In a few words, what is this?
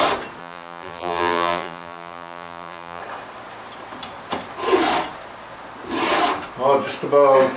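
file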